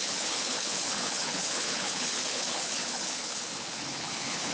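Rain falling steadily in a dense, even hiss.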